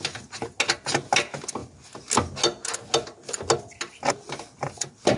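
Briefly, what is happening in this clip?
Ratchet wrench clicking in irregular runs of short strokes, working a bolt during starter motor removal.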